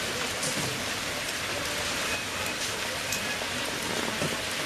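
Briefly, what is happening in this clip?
Steady rain falling on leaves and surfaces, with birds chirping again and again through the rain.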